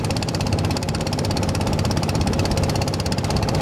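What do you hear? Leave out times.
Boat engine running steadily under way, with a fast, even knocking.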